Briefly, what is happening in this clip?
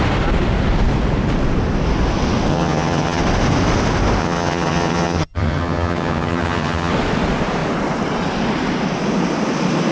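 Surf breaking and washing up a sandy beach, with wind buffeting the microphone.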